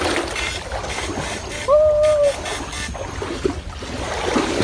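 Stream water sloshing and splashing around wading legs and an electrofishing pole and net being pushed through shallow water under brush. A short steady tone sounds about one and a half seconds in.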